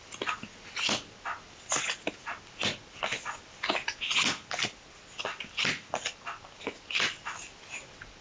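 A small deck of Lenormand cards being shuffled by hand and a card laid down on the table: a quiet, scattered string of sharp card snaps and taps, the strongest about every second and a half.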